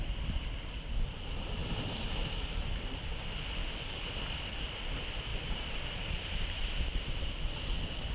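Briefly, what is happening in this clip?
Small waves washing in and splashing against the boulders of a rock jetty, a steady surf hiss with wind rumbling on the microphone.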